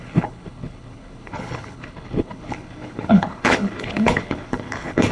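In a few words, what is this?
foil packet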